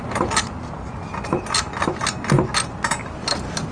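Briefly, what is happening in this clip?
Hand ratchet clicking in short, irregular runs, with clinks of metal tools.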